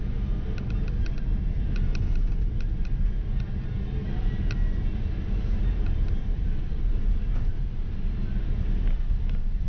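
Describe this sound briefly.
RapidKL city bus on the move: a steady low rumble of engine and road noise.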